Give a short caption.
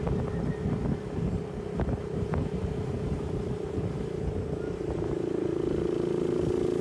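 Steady engine and road noise of a car driving along a highway, heard from inside the car.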